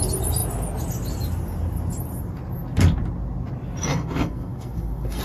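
A sliding glass door being handled and slid open, with rustling and scraping and one sharp knock a little past halfway.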